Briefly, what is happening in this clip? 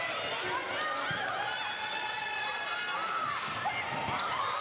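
A volleyball being hit and bouncing on a hardwood gym court.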